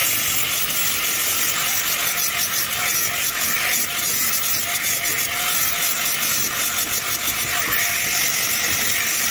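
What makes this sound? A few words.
power tool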